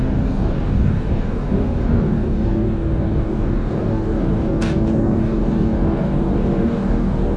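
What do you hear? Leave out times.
BMW E30's naturally aspirated M30 straight-six heard from inside the cabin under full load on track. The engine note climbs slowly through the revs and drops suddenly at each upshift, several times.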